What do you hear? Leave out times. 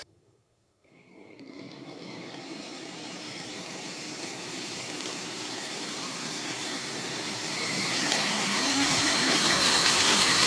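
A washing-machine universal motor winding down, its whine falling in pitch.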